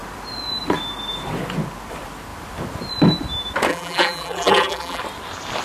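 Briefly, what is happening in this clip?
Knocks and clunks of a tool case and gear being set down and handled at a miter saw stand.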